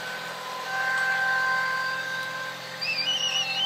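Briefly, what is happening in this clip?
Compact tractor engine running steadily just after being started.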